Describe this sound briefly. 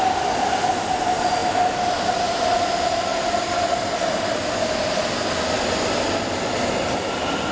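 Hamburg S-Bahn class 474 electric train arriving at an underground platform.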